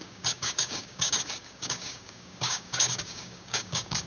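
Pen writing on notebook paper: a run of short, faint scratchy strokes with brief pauses between letters.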